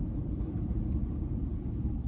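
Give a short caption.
Steady low rumble of a car driving along a road, engine and tyre noise heard from inside the cabin.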